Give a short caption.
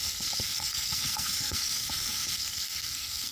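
Minced pork and sliced green chillies sizzling in a nonstick frying pan while a wooden spatula stirs and scrapes through them.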